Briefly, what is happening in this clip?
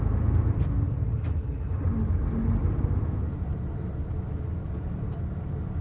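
A King Long coach bus approaching and passing close.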